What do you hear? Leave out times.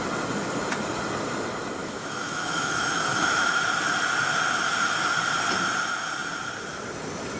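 Narrow-gauge saddle-tank steam locomotive Edward Thomas standing with steam hissing steadily.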